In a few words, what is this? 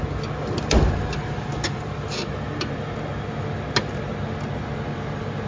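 hand tools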